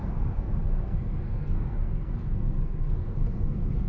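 Steady low rumble of a car driving on the road, heard from inside the cabin.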